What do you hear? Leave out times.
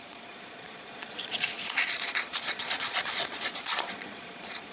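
Small styrene model-kit parts being trimmed by hand with a metal hobby cutting tool.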